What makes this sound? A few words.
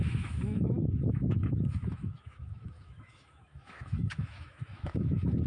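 voices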